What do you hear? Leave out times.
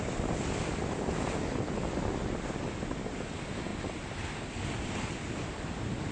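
Gusty wind on the microphone over choppy sea, with waves and surf washing against jetty rocks.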